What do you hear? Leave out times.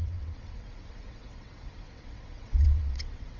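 Scissors snipping through the strands of a jig skirt.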